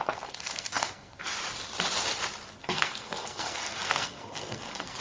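Rustling and crinkling of bags and belongings being rummaged through, in irregular bursts of a second or so.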